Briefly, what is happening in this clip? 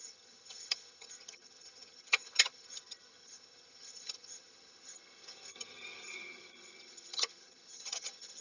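Scattered sharp taps, clicks and light scrapes of a small blade on wood as excess epoxy putty is scraped off a repaired wooden drawer-frame piece, over a faint steady hum.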